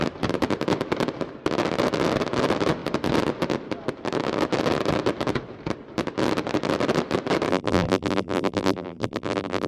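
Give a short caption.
Fireworks display.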